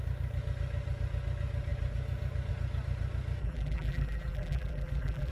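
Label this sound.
bulldozer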